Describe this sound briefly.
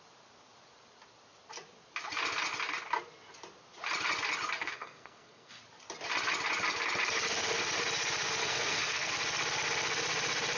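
Tecumseh 8 hp single-cylinder engine on a cordwood buzz saw starting up: it fires in three or four short bursts that die away.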